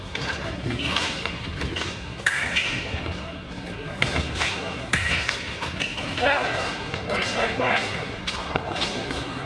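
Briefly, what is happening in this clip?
Fencers' feet thudding and stamping on a metal piste in a large hall, over background voices.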